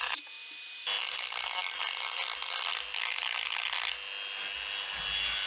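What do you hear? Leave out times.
Hand-held rotary tool with a small bit grinding on a metal figurine in loud rasping stretches.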